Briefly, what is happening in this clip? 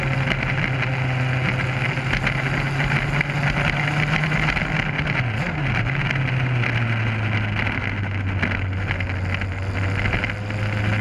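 Motorcycle engine running steadily at road speed, with wind noise over the microphone.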